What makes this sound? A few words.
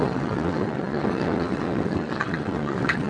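wind noise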